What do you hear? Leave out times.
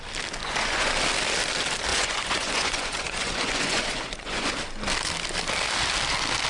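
Baking paper and aluminium foil crinkling and rustling as they are pulled back by hand from a roasted whole lamb, in bouts with short pauses and a few sharp crackles.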